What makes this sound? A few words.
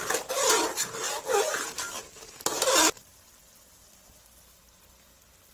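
pot scraping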